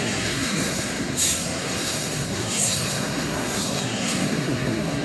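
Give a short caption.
Norfolk Southern double-stack intermodal freight train rolling past: a steady loud rumble and rattle of the well cars' wheels on the rails, with thin high-pitched wheel squeal coming and going and scattered clacks.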